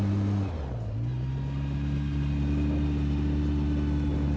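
Quad bike engine running under throttle across sand. Its revs dip sharply about a second in, then climb slowly and hold.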